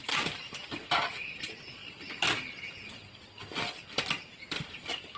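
A machete chopping chunks of mangrove charcoal, brittle charcoal cracking and splitting under irregular sharp strikes, about one or two a second.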